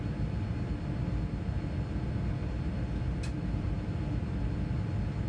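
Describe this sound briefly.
Steady cabin noise inside a Boeing 787-9 airliner during pushback.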